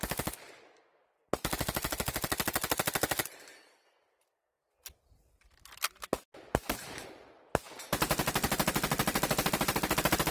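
Fully automatic gunfire. An MP5 submachine gun fires a short burst and then a long burst of about two seconds. After a few scattered single shots, an M16 rifle fires a long automatic burst of about two and a half seconds near the end.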